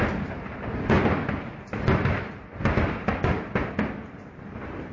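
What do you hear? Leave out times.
Aerial fireworks shells bursting.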